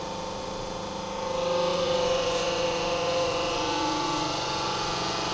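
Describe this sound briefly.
Hydraulic hose crimping machine with its 3 HP electric motor and pump running steadily.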